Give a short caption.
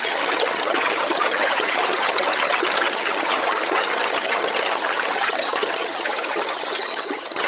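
A river flowing over rocks: a steady rushing hiss of water.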